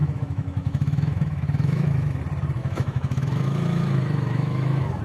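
Small motorbike engine idling close by, a steady, rapidly pulsing low putter that rises slightly in pitch for a moment a little past the middle.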